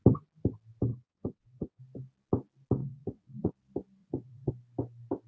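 Light blue Kwik Stix solid tempera paint stick drawn in short up-and-down strokes across a canvas: faint, even scrapes about three a second.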